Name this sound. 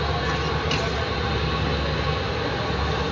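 spatula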